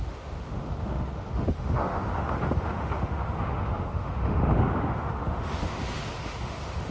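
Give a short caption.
Wind buffeting the microphone over surf breaking and washing onto a rocky shore.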